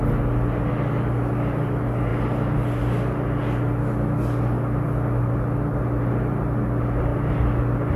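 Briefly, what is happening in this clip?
Steady low hum over a background hiss.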